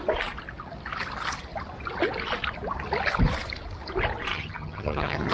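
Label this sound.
kayak paddle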